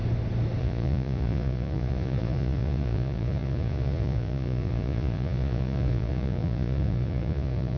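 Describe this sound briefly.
Cessna 172's engine and propeller heard from inside the cockpit.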